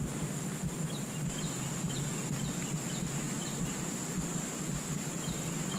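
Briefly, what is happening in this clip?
Outdoor ambience of a steady high-pitched insect drone.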